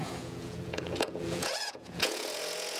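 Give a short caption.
Cordless drill driving screws into wooden battens in short runs.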